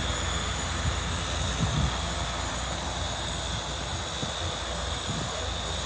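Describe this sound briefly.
DS30 hydrogen fuel cell multirotor drone's rotors running as it lifts off and climbs on its tether.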